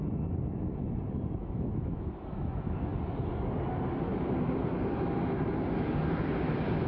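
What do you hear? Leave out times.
Airbus A380 jet airliner on landing approach passing low overhead, its four turbofan engines making a loud, steady jet rumble. Whining engine tones slide down in pitch as it nears.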